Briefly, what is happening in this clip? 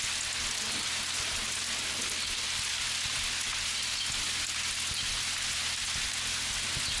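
Rain falling.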